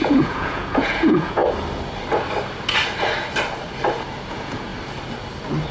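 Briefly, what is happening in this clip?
Intermittent voices with clinks and knocks of crockery and cutlery in a kitchen.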